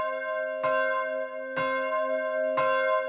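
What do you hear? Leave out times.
Smallest of three Rudolf Perner Passau church bells cast in 2009 (75.5 cm, 245 kg, tuned to c''), rung alone.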